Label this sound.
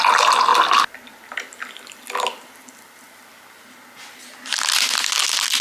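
plastic wrapper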